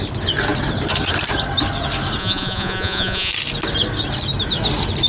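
Chicks peeping in many short, high chirps, with two brief rustling bursts, one just over a second in and one past the middle.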